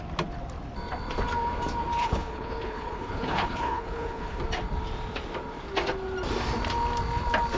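Small electric motor, most likely a crab pot puller, whining steadily as it hauls a crab pot up on its line, with scattered knocks and clicks over a low rumble of boat and water. The whine starts about half a second in and its pitch dips briefly about five and a half seconds in.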